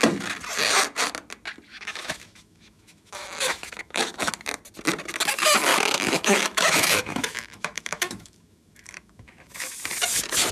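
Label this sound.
balloon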